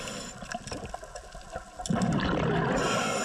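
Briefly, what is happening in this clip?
Scuba diver breathing underwater through a regulator: a bubbling rush of exhaled air.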